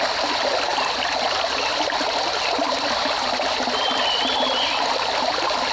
中路坑溪, 埔里鎮桃米里 - Stream
Streams and birdsong, The sound of water streams
Zoom H2n MS+XY